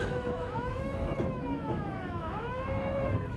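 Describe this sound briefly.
A siren wailing.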